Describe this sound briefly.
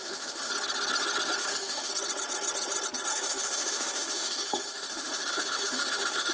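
Sharpening stone in a toohr #2 guided-rod sharpener being stroked back and forth along the edge of a clamped steel chef's knife.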